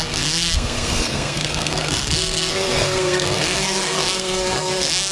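Several 1/5-scale RC cars' small two-stroke petrol engines running at once, their pitch repeatedly rising and falling as they accelerate and ease off. From about two seconds in, one engine holds a steady note under the others.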